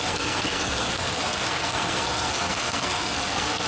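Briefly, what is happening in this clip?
Soft, steady sizzle and hiss of an egg and tomato masala simmering in a pan on a low flame.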